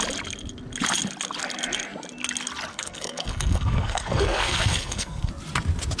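Large flathead catfish thrashing and splashing at the water's surface as it is grabbed by hand and hauled out. About halfway through, heavy low thuds follow as the fish lands and flops on the boat deck.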